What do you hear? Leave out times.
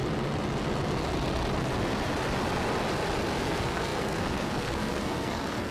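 SpaceX Starship SN10 prototype exploding on its landing pad.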